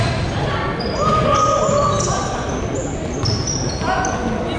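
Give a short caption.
Sounds of an indoor basketball game: a basketball bouncing on a wooden court, short high sneaker squeaks, and players calling out, all echoing in a large sports hall.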